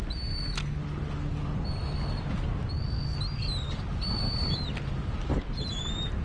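Wind buffeting the action camera's microphone over the low, steady hum of a fishing party boat's engine, with short high-pitched squeaks coming every second or so.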